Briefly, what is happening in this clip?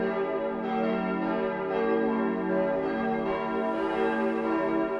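Full peal of church bells: several swinging bells ringing together, their strokes overlapping in a steady repeating pattern while the tones sustain between strikes. The bells are rung to call people to Sunday service.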